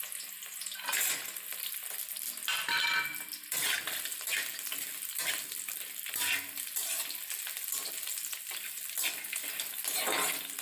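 Pork pieces, sliced onion and bay leaves sizzling in hot oil in an aluminium wok, with a metal spatula repeatedly scraping against the pan as the food is stirred.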